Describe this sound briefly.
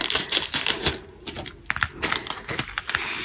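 Small plastic bag of diamond-painting drills crinkling as it is handled and opened, with quick irregular crackles and clicks.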